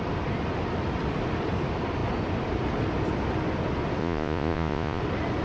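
Steady rush of water pouring over Niagara's American Falls, an unbroken dense noise heavy in the low end.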